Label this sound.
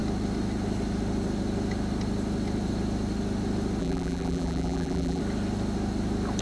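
car engine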